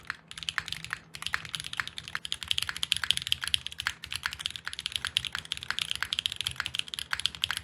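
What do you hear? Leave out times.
Continuous fast typing on a TGR Unikorn 2.2 custom mechanical keyboard with lubed Tungsten long-pole linear switches, an O-ring-mounted aluminium plate and GMK keycaps: a dense run of keystroke clacks.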